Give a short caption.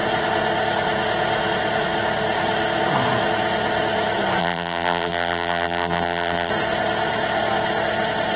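Engine powering a hydraulic wood splitter, running steadily while firewood logs are split.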